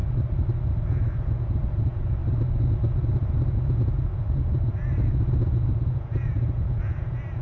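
Low rumble of wind buffeting an outdoor microphone, with a few short bird calls in the second half.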